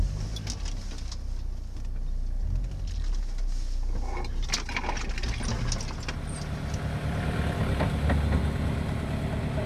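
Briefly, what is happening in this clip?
Land Rover Defender 4x4's engine running at low revs as it crawls along a muddy track.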